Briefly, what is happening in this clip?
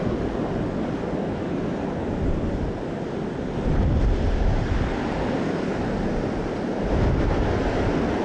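Ocean surf washing steadily on the beach, with wind buffeting the microphone in uneven gusts.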